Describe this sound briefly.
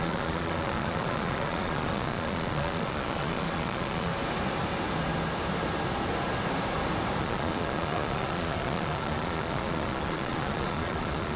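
Steady rumble and hum of vehicles at a metro station platform, holding an even level with no pass-by rise, with a few faint steady tones over it.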